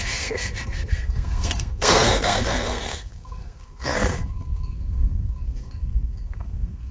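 A goatherd's short hissing 'shh' calls driving goats, four bursts, the longest about one and a half seconds in, some with a wavering voiced edge. A steady low rumble of wind on the microphone runs beneath.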